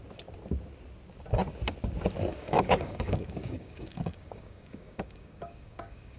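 Handling sounds from a just-landed bass and tackle on a boat deck. A flurry of knocks, clicks and rattles comes about one to three seconds in, then scattered single ticks while the hooks are worked out of the fish's mouth.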